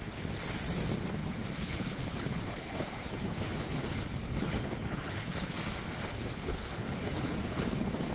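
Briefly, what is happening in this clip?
Strong wind buffeting the microphone of a kitesurfer's camera while riding at speed, over the rushing hiss of water and spray off the board.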